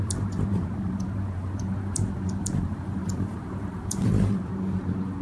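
Short, sharp high chip notes of Anna's hummingbirds, scattered irregularly over a steady low hum, with one brief whoosh about four seconds in.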